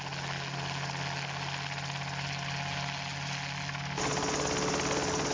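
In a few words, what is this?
helicopter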